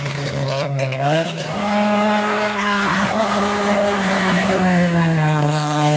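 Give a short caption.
Rally cars driven hard on a tarmac stage, one after another. Each engine revs high, its pitch dropping at every gear change and climbing again.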